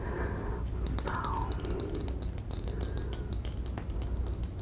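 Brief whispering, then a quick, irregular run of light clicks and taps from fingernails tapping and scratching a plastic hairbrush.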